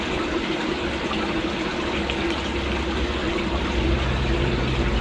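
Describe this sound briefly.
Steady trickling, running water, with a few faint taps.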